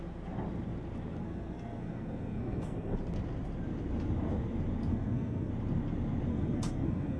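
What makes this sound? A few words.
boat engine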